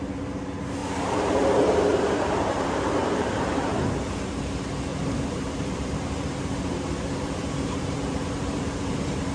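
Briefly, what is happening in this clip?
Machine-shop background noise.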